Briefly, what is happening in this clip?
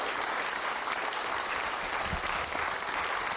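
Theatre audience applauding.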